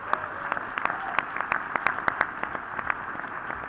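Audience applauding, with a run of louder individual claps standing out in the middle.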